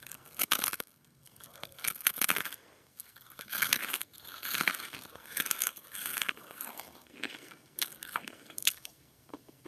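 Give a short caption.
A small hard pretzel being bitten and chewed close to the microphone.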